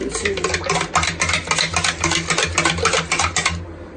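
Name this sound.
spoon stirring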